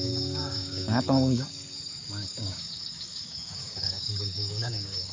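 Steady, shrill chorus of insects, a high trilling drone with a fast pulse, with a short murmur of voices about a second in.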